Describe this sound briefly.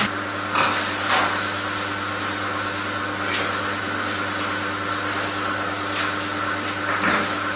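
Steady machine hum inside a pig barn.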